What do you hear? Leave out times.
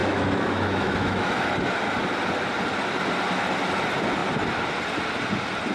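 Northern Class 150 diesel multiple unit pulling away from the platform.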